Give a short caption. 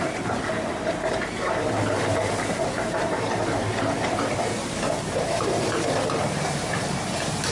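Electric immersion blender running in a tall plastic jug of thick mixture, its motor and churning sound rising and falling as it works.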